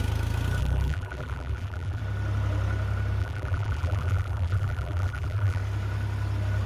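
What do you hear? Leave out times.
HMT tractor's diesel engine running steadily while the tractor is driven, heard from the driver's seat.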